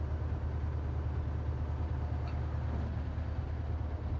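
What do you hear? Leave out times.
Container truck's engine running steadily at idle.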